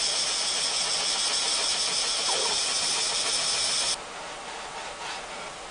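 Steel plane iron being rubbed on a coarse diamond sharpening plate, honing the bevel: a continuous high scratchy hiss that drops away for about two seconds after the middle, then resumes.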